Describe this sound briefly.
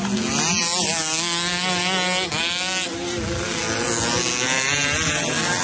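Several small racing motorcycle engines revving at once, their pitch climbing and dropping as the throttle is worked and gears change.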